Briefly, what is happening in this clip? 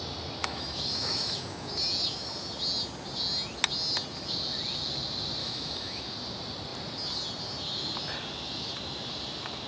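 Insects calling outdoors in rapid, pulsing high-pitched trills that swell and fade.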